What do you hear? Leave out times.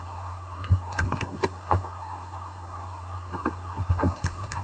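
Computer mouse clicking at irregular intervals, a dozen or so sharp clicks, over a steady low electrical hum.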